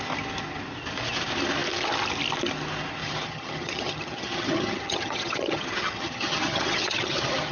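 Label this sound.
crumbling cement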